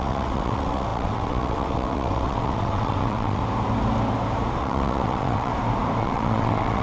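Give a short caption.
Steady low rumble and hum, like distant traffic.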